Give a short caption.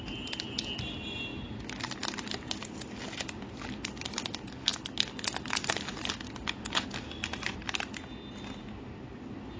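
Plastic wrapper of a Cadbury 5 Star 3D chocolate bar crinkling and tearing as it is unwrapped by hand.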